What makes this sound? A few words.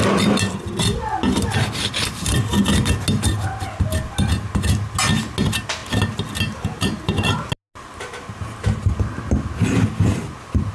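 knife scraping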